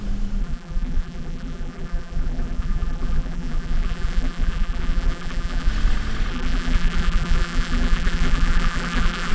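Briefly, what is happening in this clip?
A 2007 Land Rover Defender's 2.4-litre Puma four-cylinder turbodiesel running as the vehicle drives slowly up a grassy track toward the microphone, growing louder as it draws near.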